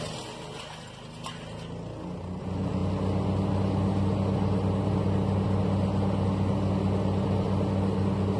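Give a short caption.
Yardmax wood chipper's gas engine running steadily.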